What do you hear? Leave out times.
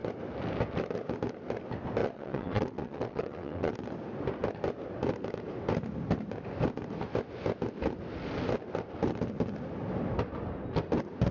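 Fireworks going off without a break: dense, irregular crackling pops and bangs.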